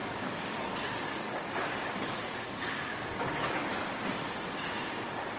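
Stationary steam pumping engine running: a steady mechanical clatter from its crank and rods, with a slow repeating beat.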